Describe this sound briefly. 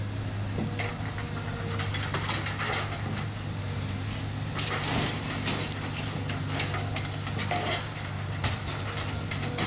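Excavator grapple pulling scrap metal out of a pickup truck bed: repeated clanks, crunches and scraping of metal on metal. Over it runs a steady engine drone.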